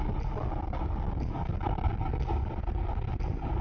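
Motorcycle running at a steady cruise on the open road, a continuous engine drone mixed with wind and road noise heard from the rider's seat.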